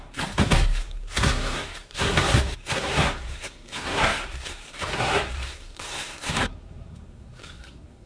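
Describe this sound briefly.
Plastic bag crinkling.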